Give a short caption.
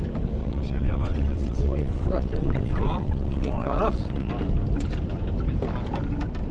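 Steady low rumble of wind and water aboard a boat, with scattered knocks and clicks of fishing gear and faint, muffled voices.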